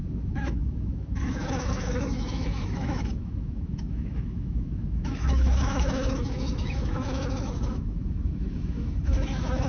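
A fly buzzing on a window pane in several short bursts of up to about two seconds, with quieter pauses between them.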